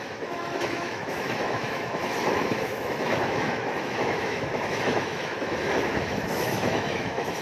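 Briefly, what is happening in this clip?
A double-decker passenger train passing close by on the adjacent track.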